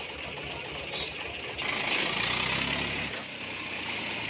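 Eicher tractor's diesel engine running with a steady knocking rumble. It is revved up about two seconds in, louder for a second and a half, then drops back to a lower run.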